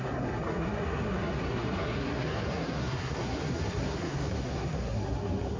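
Ocean surf washing up a sandy beach at the water's edge: a steady rush of water over a low rumble, the hissing wash fading after about two seconds as it drains back.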